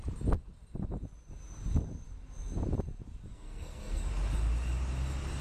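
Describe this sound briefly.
Wind buffeting the microphone on the open top deck of a moving tour bus, gusting irregularly over a low road and engine rumble.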